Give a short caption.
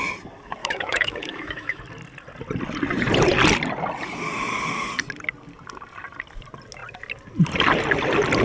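A scuba diver breathing through a regulator underwater.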